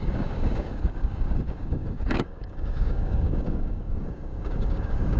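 Motorcycle riding along the road, its engine running under heavy wind noise on the microphone, with a faint steady tone above the rumble. A single sharp click about two seconds in.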